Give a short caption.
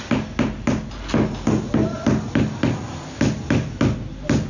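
Rubber mallet tapping a large floor tile down into its mortar bed, bedding it level with the neighbouring tile.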